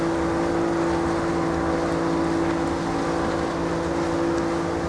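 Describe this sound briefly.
Steady engine hum at a constant pitch, over a rushing noise.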